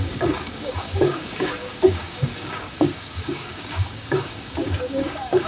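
Small crabs in their shells being stir-fried in a pan, a wooden spatula scraping and knocking them around about twice a second over the sizzling of the frying.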